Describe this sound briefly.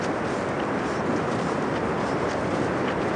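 Steady rushing outdoor noise, with many faint, short clicks scattered through it.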